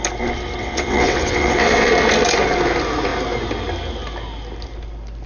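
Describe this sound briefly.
Electric stand mixer running, its flat beater paddle beating eggs into creamed butter and sugar in a steel bowl.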